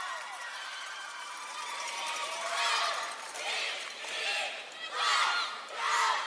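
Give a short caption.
Arena crowd cheering.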